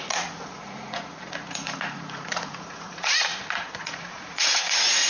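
A power drill-driver driving a motor-mount screw into the grinder's gearbox: a short run at about three seconds in, then a loud steady run of about a second near the end. A few small clicks of parts being handled come before it.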